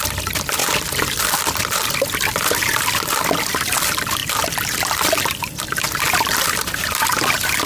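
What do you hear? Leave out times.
Hands crumbling a wet block of charcoal into a basin of water: gritty crunching and crackling, with trickling and splashing as paste and lumps drop into the water.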